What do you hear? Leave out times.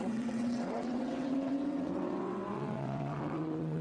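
Ferrari F40's twin-turbo V8 pulling away under acceleration, its note climbing in pitch, dropping back at each upshift and climbing again several times.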